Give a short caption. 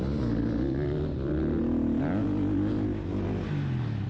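KTM 450 SX-F single-cylinder four-stroke motocross engine running hard, its pitch rising and falling continuously as the throttle is worked on a lap of a sand track.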